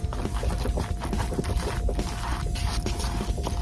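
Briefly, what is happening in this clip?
Chopsticks stirring sauce-coated Samyang Fire Noodles in a paper cup: many quick, irregular clicks and scrapes as the sauce is mixed through.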